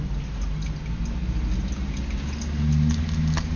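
Tarot cards handled between the hands, giving light, scattered clicks and taps of card edges, a few sharper ones near the end, over a low steady hum.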